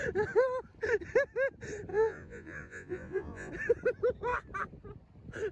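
A man laughing heartily, a long run of short 'ha' bursts in quick succession with brief pauses between runs.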